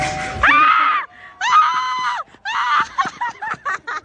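A bell tone dies away about half a second in, then a woman screams three times in long high-pitched shrieks, followed by a run of short yelps as she runs off in the ring-and-run game.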